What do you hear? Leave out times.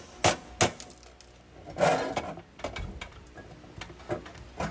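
A run of sharp metal taps and knocks.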